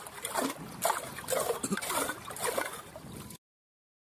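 Small freshwater mussels being stirred by hand in water in a steel bowl: wet shells clattering and squeaking against each other and the bowl, with sloshing water. It cuts off abruptly about three and a half seconds in.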